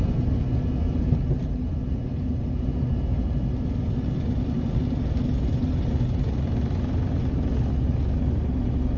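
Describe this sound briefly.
Embraer ERJ-145's rear-mounted Rolls-Royce AE 3007 turbofan engines heard from inside the cabin, spooling up for the takeoff roll.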